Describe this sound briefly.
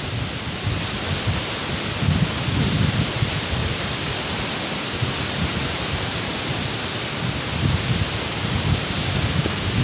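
Mumlava waterfall: water pouring steadily over rock steps into an ice-covered pool, an even rushing roar.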